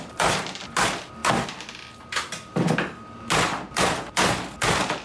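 Repeated hard blows on a small electric water heater's casing, about a dozen sharp strikes at roughly two a second with a short pause near the middle. The heater is being beaten to force open its stuck, rusted housing.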